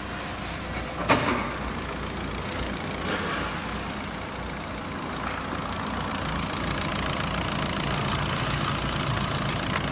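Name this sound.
diesel engine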